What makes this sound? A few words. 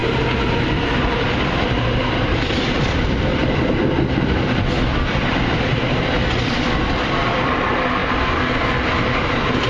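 train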